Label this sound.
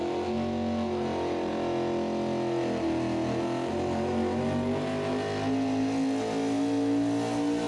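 truck engine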